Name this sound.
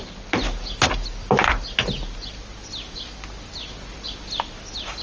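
birds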